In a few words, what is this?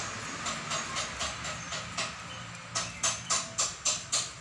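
wire brush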